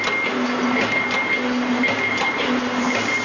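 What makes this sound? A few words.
buckle machine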